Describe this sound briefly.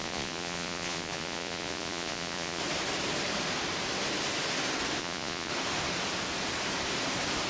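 Steady rushing hiss of background noise in a ship's cabin, with no distinct events.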